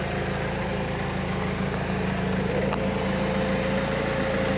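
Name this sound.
engine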